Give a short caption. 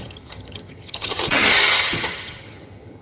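Handling noise of snowmobile fuel-pump parts and fuel line on a workbench.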